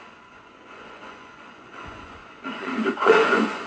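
SB7 spirit box sweeping radio stations: a low steady hiss, then near the end a short burst of a muffled, garbled voice fragment through its speaker. The ghost hunter hears it as a deep voice saying "say a prayer."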